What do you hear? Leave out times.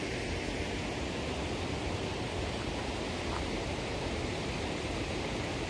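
Steady rushing of water spilling over a small dam's spillway at a lake outlet.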